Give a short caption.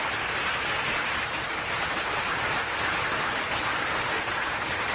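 Heavy hail pelting corrugated tin roofs and the ground.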